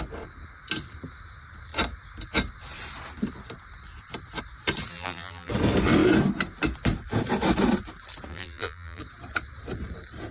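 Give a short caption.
Die-cast metal toy tractor parts being handled and fitted together by hand: irregular light clicks and scrapes of metal on metal and on wood.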